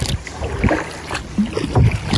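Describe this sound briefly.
Water slapping and splashing around an Eddyline Skylark sit-inside kayak paddled through choppy water, with wind buffeting the microphone in irregular low rushes.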